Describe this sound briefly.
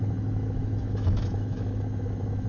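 Cessna 172's piston engine and propeller running at low taxi power, heard from inside the cabin.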